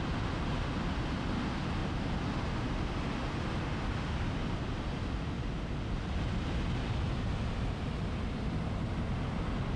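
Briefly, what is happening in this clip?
Atlantic surf breaking on a sandy beach, a steady wash of waves, with wind buffeting the microphone.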